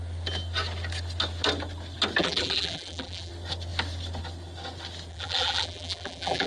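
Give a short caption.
Ribbed rubber drive belts being worked off the pulleys of a Mercedes M112 V6 engine by hand: scattered rubbing and rustling with light clicks and knocks.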